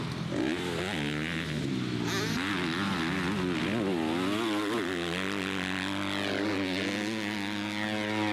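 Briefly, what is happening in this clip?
Several motocross dirt bikes running on a track, their engines revving hard. The pitch keeps rising and falling as the bikes accelerate, shift and back off, with several bikes overlapping at once.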